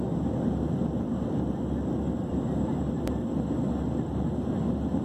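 Steady cabin noise of an Airbus A321 in its climb, heard inside the cabin: the jet engines and airflow make an even, low rumble, with two faint ticks.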